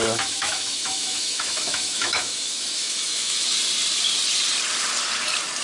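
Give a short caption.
Onion and garlic sizzling steadily in hot butter and oil in a nonstick frying pan, with a utensil clicking and scraping against the pan as it is stirred.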